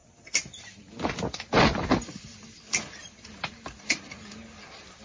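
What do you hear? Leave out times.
Hand-harvesting of ripe cacao pods: sharp snaps and clicks at irregular intervals as pods are broken off their stalks, with rustling from dry leaves and a plastic bag.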